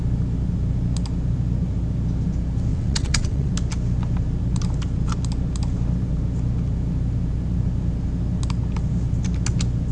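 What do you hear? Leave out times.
Computer keyboard keys tapped in short, scattered runs of clicks over a steady low hum.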